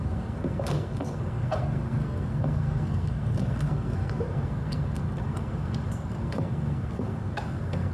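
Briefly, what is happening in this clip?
Scattered light clicks and knocks as a lidded food storage container of cut dragon fruit is handled on a kitchen counter.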